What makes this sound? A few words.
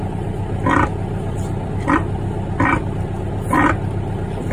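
pig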